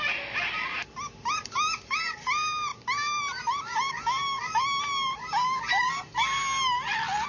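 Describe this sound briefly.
Dog whimpering and yelping.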